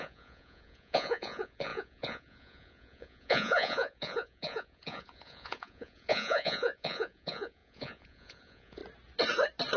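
A young woman coughing in about four bouts of several harsh coughs each. It is a lingering cough from an illness of more than two weeks that has not cleared after antibiotics.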